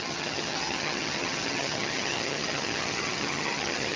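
Thirparappu waterfall pouring onto the rock shelf, a steady full rush of falling and splashing water.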